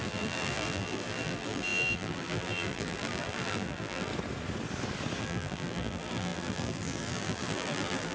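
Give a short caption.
Motor scooter engines running, a steady mechanical rumble whose pitch rises now and then as engines are revved.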